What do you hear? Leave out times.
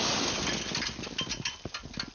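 Handling noise on dry grass and straw as the camera is set down and an old box spring is lifted off the ground: scattered knocks and crackles.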